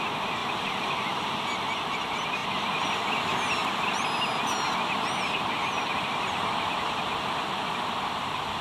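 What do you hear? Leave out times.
A large flock of ringed plovers calling continuously, a dense chatter of many short piping calls overlapping one another, over a steady rush of surf on the shore.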